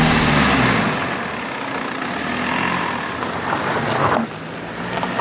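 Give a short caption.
Car engines running and driving.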